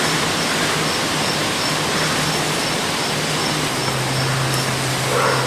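Outdoor ambience: a steady hiss with an insect chirping faintly in short pulses about twice a second, over a low steady hum that drops in pitch about four seconds in. A brief, slightly louder sound comes near the end.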